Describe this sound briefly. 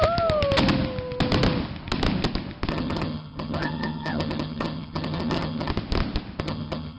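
Aerial fireworks going off in a rapid, continuous barrage of loud bangs and crackling.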